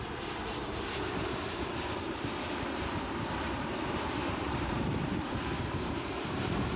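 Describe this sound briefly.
Jet engines of a Boeing 787 airliner on final approach with landing gear down, passing close overhead.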